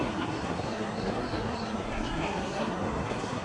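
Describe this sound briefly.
Steady outdoor background noise, mostly a low rumble.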